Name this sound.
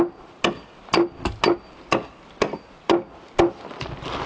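axe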